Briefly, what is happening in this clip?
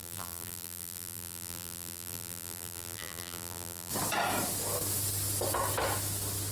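Swordfish steaks sizzling on a hot gas barbecue grill, a steady hiss over a low hum.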